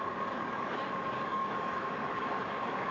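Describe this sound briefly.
Union Pacific coal train of loaded hopper cars rolling past.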